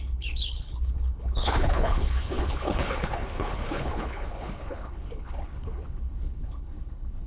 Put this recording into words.
Mallard sparring and mating. I like the near and distant sounds and the movement of focus left and right. MixPre 6 II with 2 Sennheiser MKH 8020 on a table top 1 metre from the edge of the water.